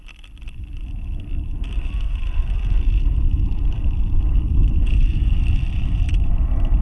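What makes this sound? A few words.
wind noise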